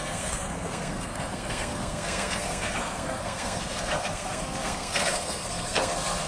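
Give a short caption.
Shaktimaan 3737 sugarcane harvester's diesel engine and cutting and elevator machinery running steadily under load as it harvests cane. The drone eases a little as the machine draws away.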